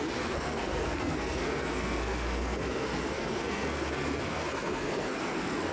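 Arroyo Seco river running over rocks: a steady rush of flowing water.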